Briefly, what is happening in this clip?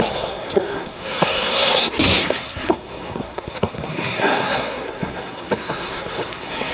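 Footsteps crunching in snow at an uneven pace, with sniffs and breaths.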